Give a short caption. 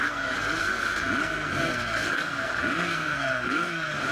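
A row of 250cc two-stroke motocross bikes.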